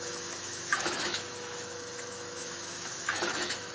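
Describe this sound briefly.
Theisen & Bonitz 315 VP paper-handling machine running steadily with a constant hum.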